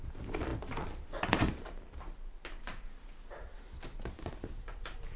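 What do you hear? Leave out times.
Scattered soft knocks and rustles of a cat playing with a string wand toy on a fabric sofa, pouncing and tugging at the string.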